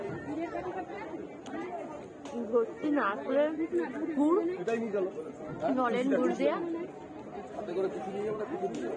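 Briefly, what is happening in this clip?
Busy crowd chatter: many voices talking over one another.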